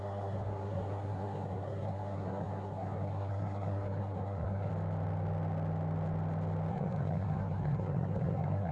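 Flight Design CTSW light aircraft heard from inside the cabin: its Rotax 912 four-cylinder engine and propeller drone steadily at cruise power, with a deep, even hum that grows slightly louder partway through.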